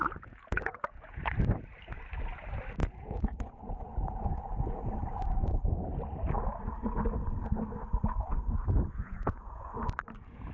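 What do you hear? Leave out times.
Water sloshing and bubbling as heard by a camera held underwater, muffled and heavy in the low end, with many short clicks and knocks from the water and the camera housing.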